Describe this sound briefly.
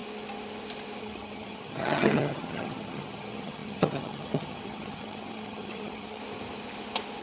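Small electric bottle-filling machine humming steadily while it runs.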